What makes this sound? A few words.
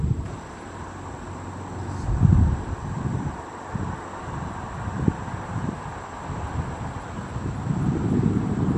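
room tone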